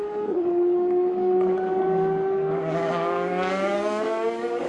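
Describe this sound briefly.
GT and Le Mans prototype race cars passing one after another at speed, engines revving up through the gears with rising pitch.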